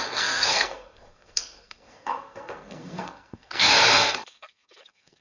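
Cordless drill driver driving the final hex bolts into a metal bed frame's corner joints. It runs in two short bursts: about a second at the start, then about half a second near the middle, its whine bending in pitch as the bolt draws tight. Small handling sounds fall between the bursts.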